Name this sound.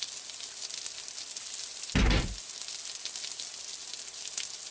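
rain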